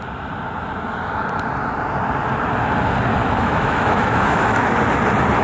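A car driving closer along a wet street, the tyre and engine noise growing steadily louder and peaking near the end.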